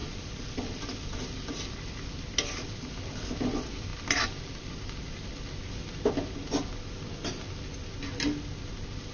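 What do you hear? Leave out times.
Spatula stirring potatoes and chopped mustard pods in a kadhai: irregular scrapes and clicks against the pan.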